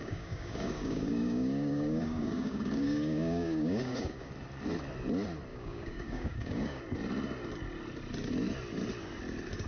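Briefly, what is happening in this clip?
Yamaha 250 two-stroke dirt bike engine revving up and down as the bike climbs a rutted, rocky trail, with the bike rattling over the bumps.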